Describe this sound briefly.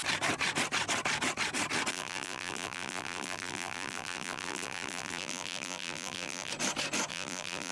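Angle grinder with a rubber-backed sanding pad running against a steel knife blade. Its motor whine wavers slightly in pitch as the pad is pressed and eased along the blade.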